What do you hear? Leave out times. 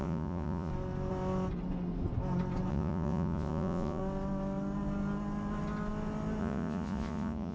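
Honda Civic rally car's engine at speed, heard from inside the cabin.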